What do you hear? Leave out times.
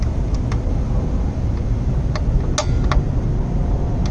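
Small metallic clicks and clinks, scattered and irregular, of battery-cable ring terminals and nuts being fitted by hand onto a power inverter's terminal posts, over a steady low outdoor rumble.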